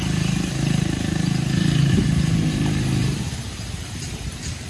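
A motorcycle engine running nearby, growing louder and then fading away about three and a half seconds in.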